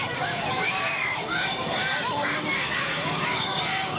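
A crowd of children's voices talking and calling out at once, high-pitched and overlapping, without letup.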